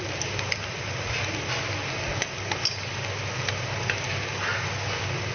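Battered tiny-shrimp fritters sizzling in hot oil in a nonstick frying pan, with a steady hiss. Scattered sharp clicks come from metal tongs knocking on the pan as the fritters are turned.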